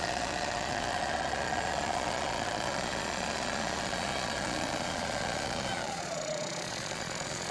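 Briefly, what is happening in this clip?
Escorts backhoe loader's diesel engine working under load as the front bucket pushes and lifts soil.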